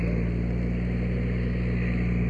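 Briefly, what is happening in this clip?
Fire engine's diesel engine running steadily, a low even drone.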